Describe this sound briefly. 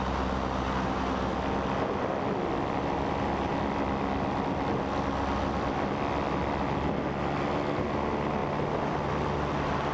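Nitro 200 paramotor's two-stroke engine and propeller running steadily in flight, with wind rushing past.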